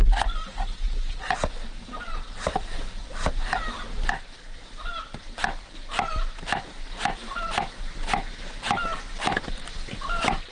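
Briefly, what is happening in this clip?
Fish feeding at the surface of a pond, a quick irregular run of sharp plops and slurps as they snap at the thrown food.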